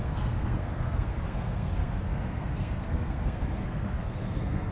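Steady low rumble of road traffic, with no single vehicle standing out, and a couple of faint high chirps.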